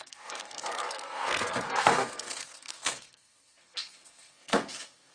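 Clear plastic sheet crinkling as a plastic soap mold is handled and set down on it, loudest about one and a half seconds in, followed by three short knocks.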